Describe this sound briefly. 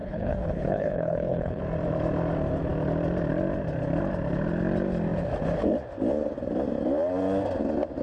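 Enduro dirt bike engine under way on a trail, its revs rising and falling over and over, with scattered knocks and rattles.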